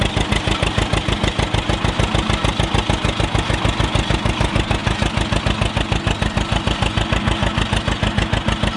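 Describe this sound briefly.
1935 John Deere Model A's two-cylinder engine running as the tractor drives along, its exhaust popping in an even, rapid beat.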